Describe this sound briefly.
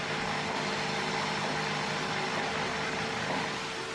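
A machine running steadily.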